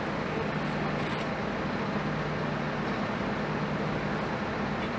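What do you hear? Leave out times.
Heavy engine running steadily at constant speed: an unbroken low hum under an even mechanical noise, with no change in pitch or level.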